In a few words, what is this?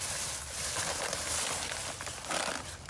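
chip bag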